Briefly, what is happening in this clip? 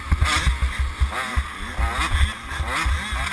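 Motocross bike engine revving up and down again and again through the gears at racing speed, heard from a helmet-mounted camera with heavy wind buffeting on the microphone.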